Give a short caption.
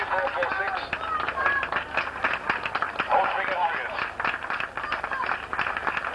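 Indistinct chatter of spectators' voices in the open air, with no clear words, over a steady low hum.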